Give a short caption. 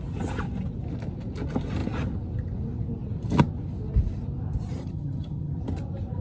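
Handling sounds of an iPad in its case being taken out of a bag: rustling and light clicks.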